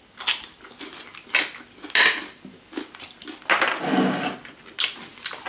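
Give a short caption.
Cutlery clinking and scraping on plates in a scattering of short clinks.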